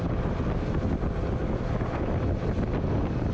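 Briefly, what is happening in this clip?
Small fishing boat under way at speed through choppy sea: wind buffets the microphone over a steady rush of water and the hum of the boat's engine.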